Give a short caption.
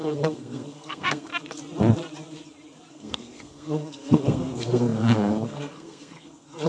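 A swarm of Itama stingless bees (Heterotrigona itama) buzzing close around an opened hive, the hum rising and falling as bees fly past. The colony is being disturbed by being split. A few sharp wooden knocks come as the hive boxes are handled.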